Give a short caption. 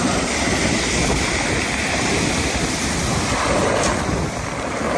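Black Sea surf breaking on a pebble beach.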